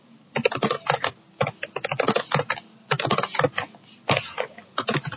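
Computer keyboard typing in short bursts of keystrokes with brief pauses between them.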